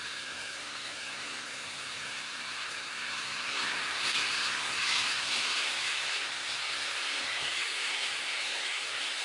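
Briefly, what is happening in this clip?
Shower running inside a shower enclosure.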